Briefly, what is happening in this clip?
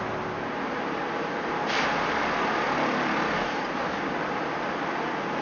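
Plasser & Theurer 08-32U multiple tie tamper running steadily, its diesel engine giving a dense mechanical drone.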